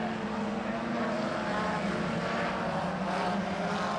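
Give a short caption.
A pack of junior sedan race cars lapping a speedway oval together, their engines running in a steady, loud drone of several overlapping engine notes.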